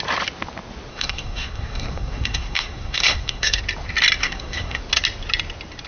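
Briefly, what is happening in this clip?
Folding bow saw being unfolded and assembled by hand: a run of light metal clicks and rattles.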